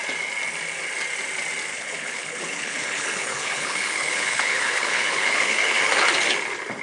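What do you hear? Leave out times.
Model railway locomotive running on the track.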